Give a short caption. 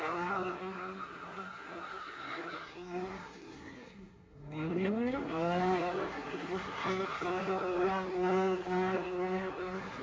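Car engine held at high revs while its tyres spin and squeal.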